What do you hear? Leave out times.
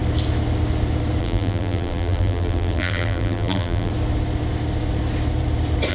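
A steady low hum with a buzzing edge, loud and unchanging.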